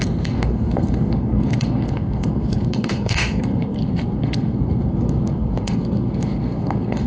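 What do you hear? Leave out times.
Small plastic clicks and taps from a Honda key fob's hard plastic shell as its two halves are handled and pressed together.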